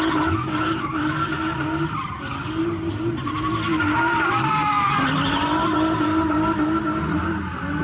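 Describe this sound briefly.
A car doing donuts, its tires squealing throughout.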